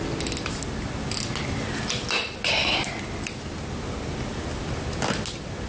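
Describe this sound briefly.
Hands handling paper planner stickers and their backing.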